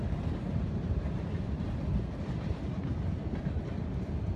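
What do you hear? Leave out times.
Storm wind buffeting the microphone: a steady, low, rumbling noise.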